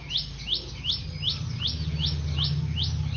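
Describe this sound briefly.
A small bird calling over and over.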